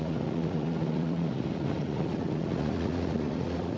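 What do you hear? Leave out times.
Light aircraft's piston engine and propeller running loudly and steadily, heard inside the cabin as an even hum with a few steady engine tones.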